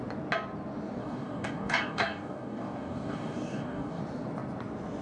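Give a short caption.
Plywood workpiece knocked against the scroll saw table to shake the dust off.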